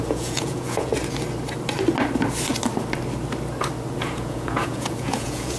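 Light plastic clicks and knocks as the lid of a Beaba Babycook steamer-blender bowl is handled and fitted into place, most of them clustered in the middle.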